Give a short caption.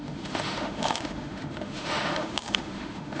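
Dusty charcoal slabs crumbled and squeezed by hand, a wet surface in places, giving irregular gritty crunches and crackles throughout. A steady low hum runs underneath.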